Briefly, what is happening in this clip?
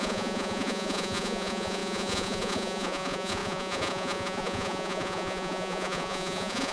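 Quadcopter drone's motors and propellers humming steadily.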